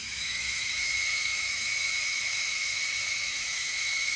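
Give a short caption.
A toy coaxial RC helicopter's small electric motors whine steadily at a high pitch as the rotors spin.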